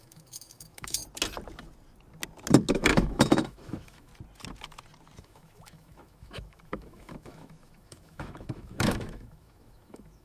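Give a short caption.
Metallic jangling and clicking of pliers and a spinner lure while a hook is worked out of a northern pike's mouth, with a few louder knocks and thumps scattered through.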